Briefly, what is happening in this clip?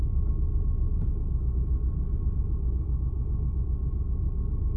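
Car engine idling, heard from inside the cabin as a steady low rumble, with a thin steady high whine over it.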